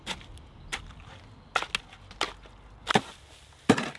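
A long-handled tool chopping down into a wet cob mix of clay, sand and water in a metal wheelbarrow: about six separate sharp strikes, irregularly spaced, the last two the loudest.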